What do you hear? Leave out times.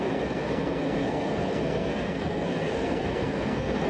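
Class 57 diesel locomotive with its EMD engine drone passing close by.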